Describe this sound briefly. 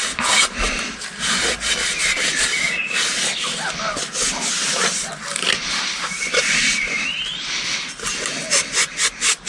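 Rubbing and scraping on the steel shell of an M42 helmet, working off paint softened by paint stripper.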